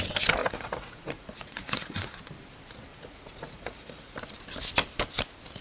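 Scattered light clicks, taps and rustles of cardboard and paper being handled, with a denser cluster of them about four and a half seconds in.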